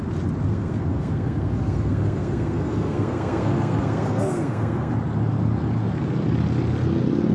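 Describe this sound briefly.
City street traffic: a steady rumble of engines and tyre noise from cars on the road.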